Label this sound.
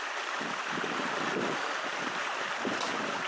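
ambient noise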